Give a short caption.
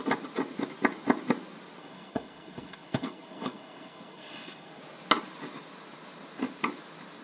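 Small hand-held steel scraper blade scraping dried glue squeeze-out off a wooden table leaf along a glued seam.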